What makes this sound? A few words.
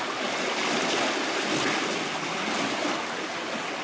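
sea waves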